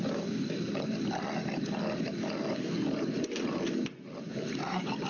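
British bulldog breathing loudly with harsh, rattling stertor, with a short break between breaths about four seconds in. The noise is air reverberating around the soft palate, the sign of an obstructed brachycephalic airway in a dog that cannot breathe properly even at rest.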